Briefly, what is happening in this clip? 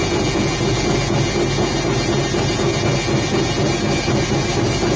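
Indesit front-loading washing machine spinning at high speed, a steady motor whine over the rumble of the drum.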